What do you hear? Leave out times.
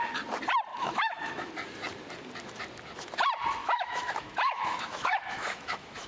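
Small terrier barking in short, high-pitched yapping barks, in three bursts of several barks each, as it plays at a basketball.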